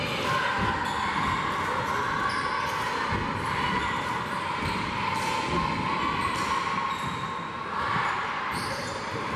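Basketball game play on a hardwood gym court: the ball bouncing and players' feet hitting the floor, over a continuous crowd din echoing in the gym.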